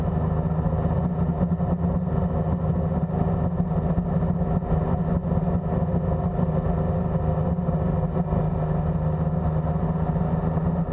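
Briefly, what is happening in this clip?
Motorcycle engine running steadily at road speed.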